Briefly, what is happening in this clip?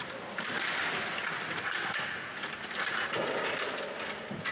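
STIGA table hockey game in play: steel rods rattling and sliding in their slots and plastic players clacking against the puck and the boards, in irregular sharp clicks and knocks.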